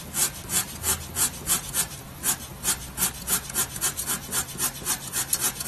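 Felt-tip fineliner pen scratching quick, short hatching strokes across paper, about three to four strokes a second, as a third layer of cross-hatching goes down. Faint.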